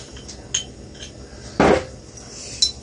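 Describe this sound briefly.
Kitchen utensils and containers being handled on the counter: a few light clicks and clatters.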